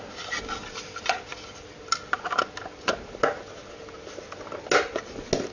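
Sharp clicks and knocks of hard plastic as the two halves of a UNI-T UT33C multimeter's case are fitted back together around its circuit board, about six separate clicks at uneven intervals.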